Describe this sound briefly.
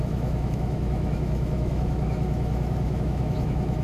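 Semi truck at highway cruising speed heard from inside the cab: a steady drone of the diesel engine and road noise.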